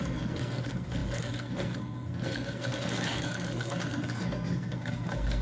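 Industrial sewing machine running continuously, zigzag-stitching the back seam of a shoe upper: fast, even needle ticking over the motor's steady hum.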